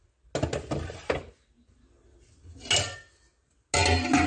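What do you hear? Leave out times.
Metal kitchenware clattering in several short knocks.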